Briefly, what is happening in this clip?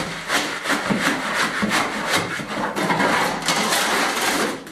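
A steel shovel scraping and turning a wet sand, gravel and lime mix for limecrete in a metal wheelbarrow, stroke after stroke, the blade grating on the tray.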